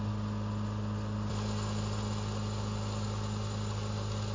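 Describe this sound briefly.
Electric-motor-driven twin-lobe Roots blower of a bulker unloading system running steadily.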